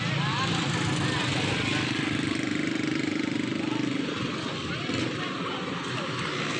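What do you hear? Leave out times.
Steady roadside ambience: a motor vehicle engine running, with people's voices in the background.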